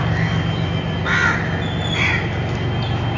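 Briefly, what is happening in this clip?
Crows cawing.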